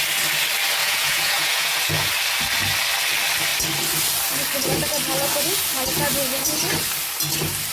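Pumpkin pieces sizzling in hot oil in a metal wok, with a slotted metal spatula scraping and clicking against the pan as they are stirred.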